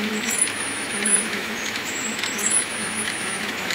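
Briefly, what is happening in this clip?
H0-scale model tank wagons rolling past on layout track: a steady rolling noise with many small clicks of the wheels over the rail joints. Thin high squeaks come and go throughout.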